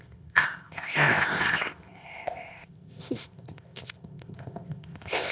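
Plastic toy figures being handled: scuffs and small clicks, with a longer noisy rustle about a second in and another near the end.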